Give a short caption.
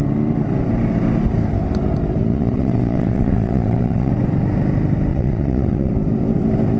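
Bajaj Avenger Cruise 220's single-cylinder engine, heard from the rider's seat.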